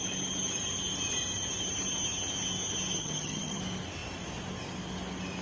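Steady, shrill drone of a rainforest insect chorus, several high-pitched tones held together, which drops in level about three and a half seconds in.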